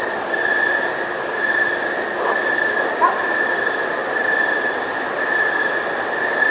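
Night insects singing: a steady high-pitched trill that swells and fades about once a second. A short sharp sound stands out about halfway through.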